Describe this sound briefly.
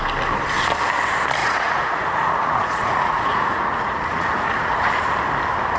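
Indoor ice hockey rink during play: a steady hiss of arena noise with faint scattered clicks and knocks from skates and sticks on the ice, echoing in the rink.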